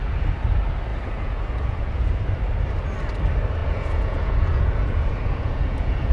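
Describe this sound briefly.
Steady low rumble of a twin-engine jet airliner's engines as it climbs away after takeoff.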